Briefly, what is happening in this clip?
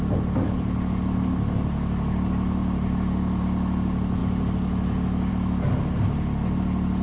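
Vermeer S650TX mini skid steer's engine running at a steady speed while its loader arms work the attached brush cutter.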